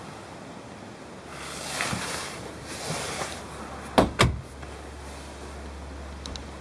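Rustling and handling noise from a moving handheld camera, with two sharp knocks close together about four seconds in, over a low steady hum.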